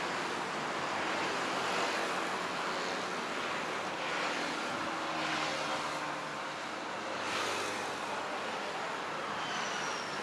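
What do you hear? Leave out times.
Steady road traffic, with vehicles passing close by one after another.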